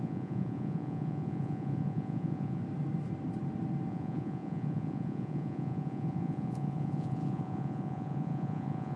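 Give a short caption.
Jet airliner cabin noise during the climb.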